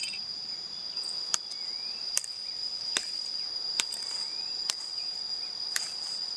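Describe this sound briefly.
Steady high-pitched drone of insects.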